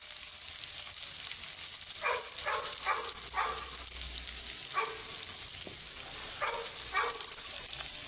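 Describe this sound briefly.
Chopped onions sizzling in hot oil in an iron kadai, a steady frying hiss.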